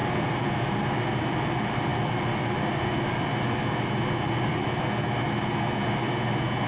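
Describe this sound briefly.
A steady electrical hum with a few light clicks.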